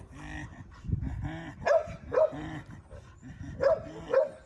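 A dog barking: two barks about half a second apart, then another such pair about two seconds later.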